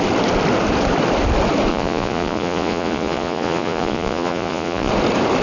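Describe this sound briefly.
Shallow mountain river rushing steadily over stones in a riffle, with an even, unchanging wash of water noise.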